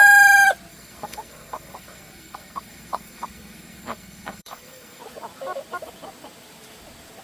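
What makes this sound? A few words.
chicken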